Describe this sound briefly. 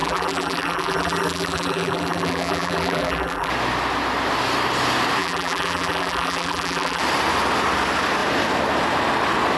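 Steady street traffic noise along a tramway, with trams and road vehicles passing.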